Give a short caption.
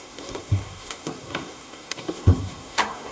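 Scattered light clicks and a few soft knocks as a hand turns and handles the stainless steel drum of a 1988 Wiatka front-loading washing machine.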